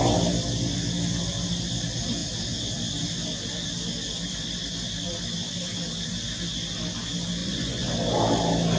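Steady outdoor insect chorus, an even high-pitched buzzing, over a low hum. A soft swell of rushing noise rises and fades about eight seconds in.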